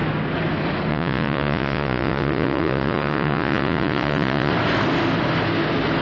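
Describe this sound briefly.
A field of IMCA Sport Modified race cars, their V8 engines running at part throttle as the cars circle a dirt oval under caution, making a steady blend of exhaust notes.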